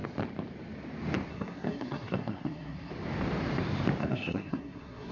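Aerial fireworks shells bursting in quick succession: a dense, irregular string of bangs and crackles over a low rumble.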